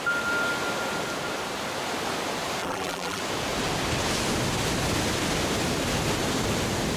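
Sea waves washing, a steady rushing that swells louder about halfway through. A single high note sounds briefly near the start.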